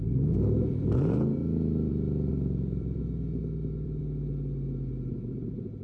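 GMC Sierra pickup's exhaust through a single 4-inch chrome tip: two quick throttle blips about a second apart, the second the louder. The engine then drops back to a steady idle.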